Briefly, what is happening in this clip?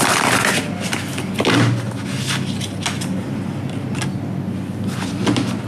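A deck of tarot cards being riffle-shuffled.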